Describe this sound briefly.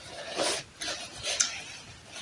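Close-miked chewing of roast meat (nyama choma), a string of soft, wet mouth sounds.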